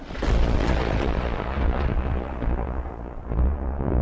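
Thunder: loud from a sudden start, its crackle thinning out after a second or two while a deep rolling rumble goes on and swells again near the end.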